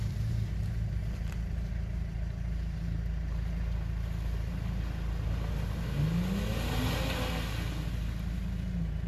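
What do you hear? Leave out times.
Off-road 4x4 engines running steadily.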